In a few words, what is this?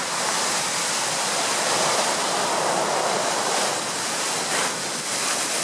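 ocean waves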